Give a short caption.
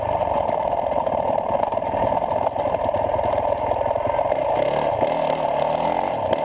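Yamaha YZ450F's single-cylinder four-stroke motocross engine running continuously under way, the revs rising and falling as the bike is ridden.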